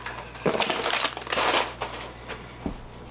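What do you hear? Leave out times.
Cardboard shipping box being opened and crumpled kraft packing paper pulled out.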